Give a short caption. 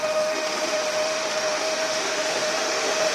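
Pesa Elf electric multiple unit departing and running past close by: a steady rush of wheel and running noise.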